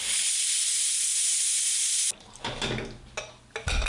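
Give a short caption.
Stovetop pressure cooker venting steam.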